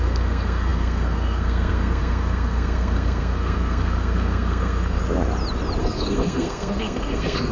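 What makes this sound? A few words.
lion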